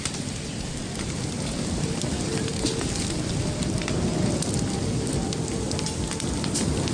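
Open wood fire crackling: a steady hiss with many sharp pops and snaps scattered throughout.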